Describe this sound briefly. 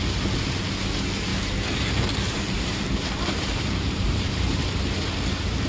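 Heavy rain beating on a moving bus, over the steady low drone of the bus engine, heard from inside the cab.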